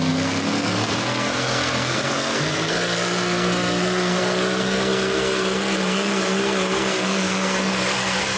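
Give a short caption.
Super modified four-wheel-drive pulling truck's engine at full throttle during a pull.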